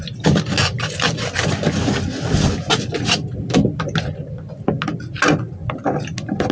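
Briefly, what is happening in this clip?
Handling noise: scattered clicks, knocks and squeaky scrapes from a phone being repositioned and a styrofoam takeaway box being handled.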